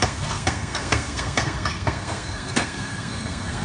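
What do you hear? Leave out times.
A steady low workshop rumble. Over it come a dozen or so irregular light clicks and knocks as a wound hub motor stator and its wiring are handled on a bench.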